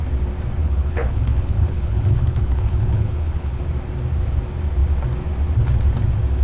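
Computer keyboard being typed on, keystrokes clicking in short runs with pauses between, over a faint steady low hum.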